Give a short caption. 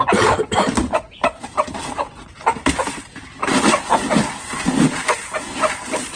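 A flock of chickens clucking in busy bursts, with a few short lulls.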